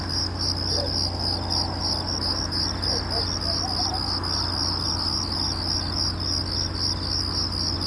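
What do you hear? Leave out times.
Crickets chirping steadily in a fast, even pulsing trill at night.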